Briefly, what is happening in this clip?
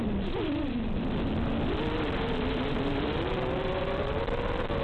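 Brushless motors (2204, 2300KV) of a 4S FPV freestyle quadcopter whining under a heavy hiss.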